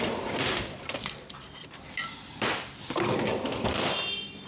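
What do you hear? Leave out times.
Irregular knocks, clicks and rustles of a barber handling his tools and shaving gear, over a faint steady hum.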